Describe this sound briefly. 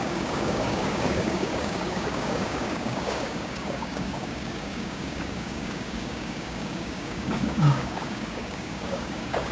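Stream water flowing steadily.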